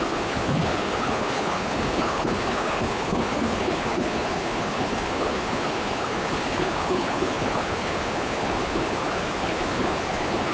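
Steady rush of a shallow, fast-flowing river running over rocks.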